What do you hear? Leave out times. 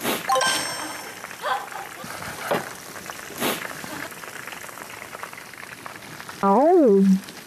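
A few light clicks and taps of knife and utensils on plates and a wooden cutting board.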